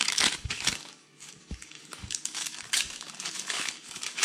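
Foil wrappers of baseball card packs crinkling and tearing as they are ripped open, dense at first, then scattered crinkles with a few soft thumps, picking up again near the end.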